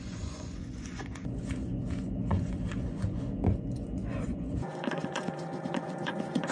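A wooden spoon mixing bibimbap in a bowl: soft scrapes and clicks of the spoon against the bowl and food, over a low steady hum for about five seconds, then busier and louder with many quick clicks and scrapes near the end.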